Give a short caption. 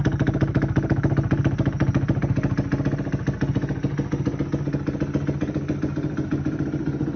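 Honda Grom's single-cylinder engine, bored out to 181cc with a big-bore kit, idling steadily on its first run after the rebuild, with a fast even exhaust pulse.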